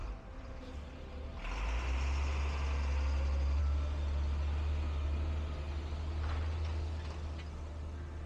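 A heavy vehicle, a bus or truck, passes close by on a wet street. Its deep engine rumble swells about one and a half seconds in, rising in pitch as it pulls away, peaks a couple of seconds later and then slowly fades under a steady hiss. There is a short sharp hiss about six and a half seconds in.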